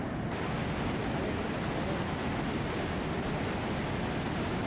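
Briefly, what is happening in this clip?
Iguazú Falls at the Devil's Throat: a steady, loud rush of falling water.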